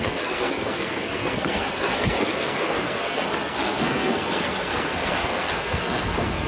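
Sea surf washing steadily onto a sandy beach, with wind gusting on the microphone, most strongly near the end.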